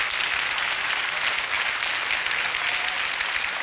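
Studio audience applauding, a dense, steady clapping.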